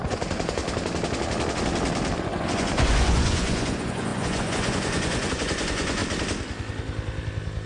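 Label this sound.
gunfire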